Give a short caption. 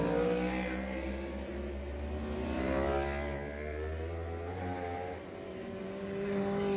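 Classic racing motorcycle engines revving hard as the bikes approach and lean through a corner, the pitch climbing and dropping again several times with the throttle and gear changes.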